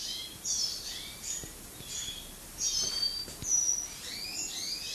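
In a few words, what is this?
goldfinch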